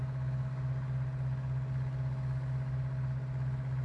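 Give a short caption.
Austin-Western motor grader's engine running steadily at an even speed.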